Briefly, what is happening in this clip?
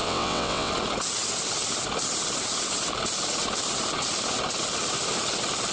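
3M Performance HVLP spray gun hissing as it sprays single-stage urethane paint. The steady rush of air breaks off briefly a number of times, as the trigger is let go between passes.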